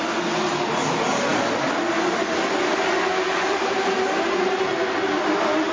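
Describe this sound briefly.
Several racing sidecar outfits' engines running hard around a dirt oval, their pitch repeatedly rising and falling as they accelerate out of the turns and back off into them, with several engines overlapping throughout.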